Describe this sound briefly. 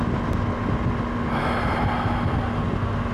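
BMW GS motorcycle's boxer-twin engine running at a steady motorway cruise, heard from the rider's seat together with road and wind noise.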